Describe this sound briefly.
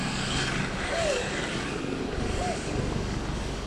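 A motor vehicle passing close by.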